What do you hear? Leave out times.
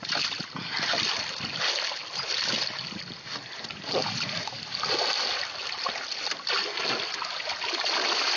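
A hooked redtail catfish thrashing at the river's surface, making irregular splashes and churning water.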